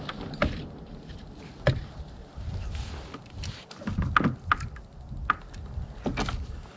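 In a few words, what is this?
wind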